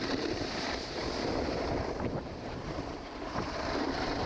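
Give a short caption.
Wind buffeting the microphone and a snowboard's edges scraping over hard, chopped-up snow.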